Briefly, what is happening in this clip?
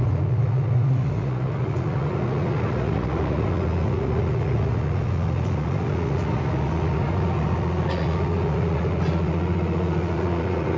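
Diesel railcar's engine running under power as the train pulls away and gathers speed, heard from inside the car: a steady low drone with a thin whine that slowly rises in pitch.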